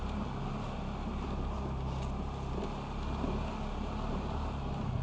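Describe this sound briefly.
Honda Vario 125 scooter's single-cylinder engine running at riding speed, heard from a mount on the scooter.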